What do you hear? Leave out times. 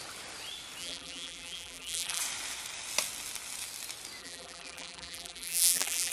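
Batter going into a hot frying pan over a small wood-burning stove.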